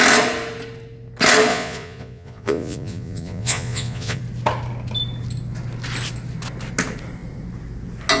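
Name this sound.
impact driver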